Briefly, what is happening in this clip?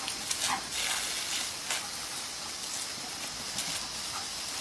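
Steady hiss of a garden hose spraying water onto grass, with several short, sharp sounds from a dog biting and snapping at the stream.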